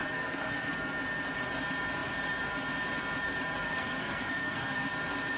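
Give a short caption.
6LN-120 combined rice huller and rice mill running steadily: a loud, even machine drone with a constant high whine over it.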